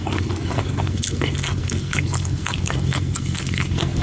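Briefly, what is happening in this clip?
Close-miked chewing of raw beef eaten by hand, with many irregular wet smacking clicks of the lips and mouth. A steady low hum runs underneath.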